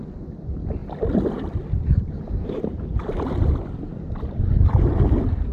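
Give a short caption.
Water sloshing against an inflatable float tube, with scattered knocks and rustles from handling a spinning reel and landing net.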